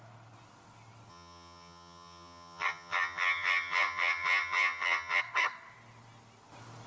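Wild turkey yelping: a loud, even series of about a dozen yelps at roughly four a second, lasting about three seconds, starting midway through.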